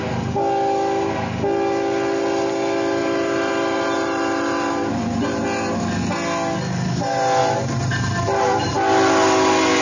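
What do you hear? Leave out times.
Diesel freight locomotive air horns.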